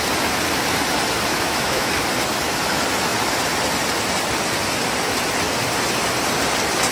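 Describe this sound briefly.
Heavy rain pouring steadily onto foliage and puddled bare ground, an even, dense hiss.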